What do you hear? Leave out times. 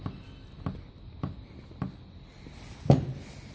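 Handling noises from a disassembled mechanical fuel pump in a gloved hand.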